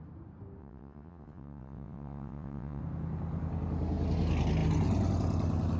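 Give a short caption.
Motor vehicle on a rural two-lane road.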